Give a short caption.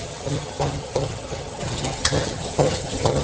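Metal wok spatula scraping through fried rice and clanking against a steel wok in repeated, irregular strikes, over a steady frying sizzle.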